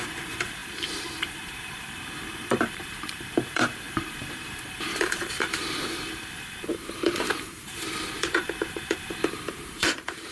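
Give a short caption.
Handling noises of a plastic bottle, its plastic screw cap and clear tubing on a workbench: scattered clicks and taps.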